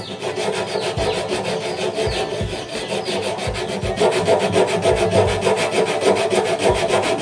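Coarse sandpaper rubbed by hand in quick, short back-and-forth strokes on the bare steel of a Honda Tiger motorcycle fuel tank, scuffing the metal around a hole to prepare it for soldering. The scraping grows louder about four seconds in.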